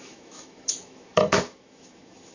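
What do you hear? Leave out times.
A long flat cardboard box of table parts being handled and unpacked: light taps and scrapes.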